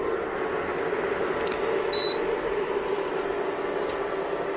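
Portable induction hob running with a steady hum, likely its cooling fan, and giving one short high beep from its touch controls about two seconds in.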